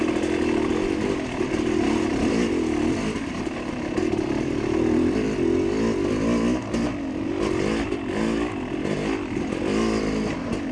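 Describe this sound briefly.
Dirt bike engine running under load along a rough trail, its revs rising and falling with the throttle.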